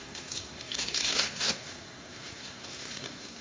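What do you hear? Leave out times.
Plastic wrapper of a processed cheese slice crinkling as it is peeled off by hand, in a series of short rustles.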